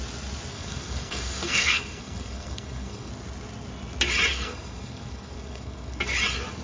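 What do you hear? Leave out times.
Stir-frying in a wok: a steady sizzle.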